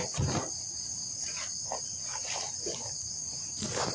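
Steady high-pitched insect chorus, with a few short knocks and rustles from the phone being handled, a pair near the start and a cluster near the end.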